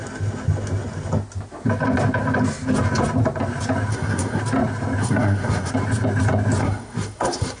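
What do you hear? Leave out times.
Handwheel being cranked on a homemade mini lathe, driving the two-axis carriage along its lead screw and steel guide rods.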